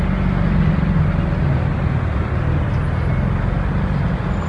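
Steady low rumble of car engines and street traffic.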